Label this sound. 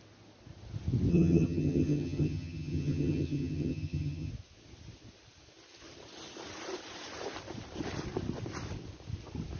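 wind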